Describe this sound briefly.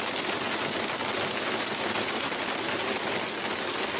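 Hail and heavy rain falling on tiled roofs: a steady, dense clatter of countless small ticks.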